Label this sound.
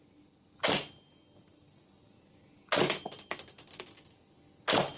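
airsoft rifle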